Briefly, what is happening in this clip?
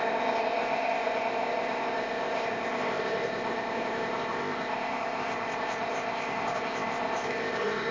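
Electric motor and propeller of a Multiplex Easystar RC plane running at steady throttle in flight: a constant whine made of several steady tones, picked up by a recorder strapped under the wing.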